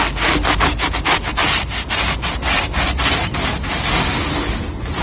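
A microfibre cloth wiped over a metal seal channel in quick back-and-forth strokes, several a second, cleaning off dust and residue of old sealing tape.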